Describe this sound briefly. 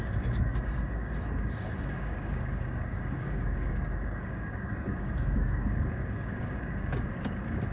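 Steady engine and tyre noise of a car driving, heard from inside the cabin.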